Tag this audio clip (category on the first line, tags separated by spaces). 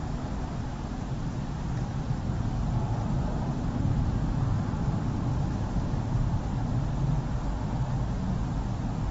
Soundscapes > Nature
alice-holt-forest data-to-sound Dendrophone field-recording modified-soundscape phenological-recording raspberry-pi weather-data